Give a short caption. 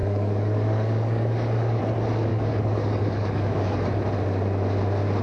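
Kawasaki Ninja 1000's inline-four engine running at steady road speed, heard from a helmet-mounted camera with wind noise.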